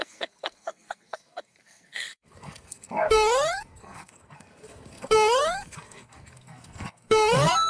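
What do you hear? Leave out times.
Small dog barking and growling in quick, irregular bursts.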